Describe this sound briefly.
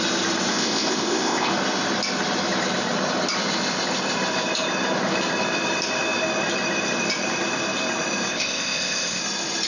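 Workshop lathe running steadily while a hand-held cutting tool scrapes against a spinning metal pan, with scattered clicks from the tool.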